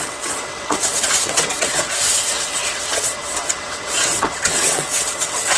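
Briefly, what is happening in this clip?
Scored cardstock being folded along its score lines and creased flat with a bone folder: paper rustling and rubbing, with scattered soft taps and clicks against the mat.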